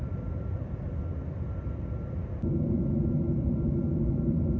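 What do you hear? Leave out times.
Cabin noise inside a Boeing 777-200ER descending: a steady low rumble of airflow and its GE90 engines, with a faint steady high tone.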